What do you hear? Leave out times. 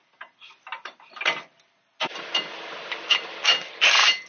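Milwaukee M18 Fuel cordless impact wrench run in many short trigger bursts, spinning a nut on a suspension fastener.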